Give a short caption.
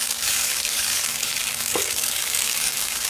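Chicken masala and spaghetti sizzling in a hot nonstick pan, stirred and tossed with a wooden spatula, with soft scrapes and taps of the spatula against the pan.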